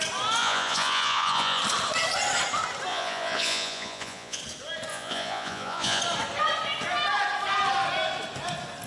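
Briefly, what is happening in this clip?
Basketball game sound in a large gym: a ball dribbling on the hardwood court amid indistinct voices of players, bench and spectators, with short sharp knocks and footfalls from play.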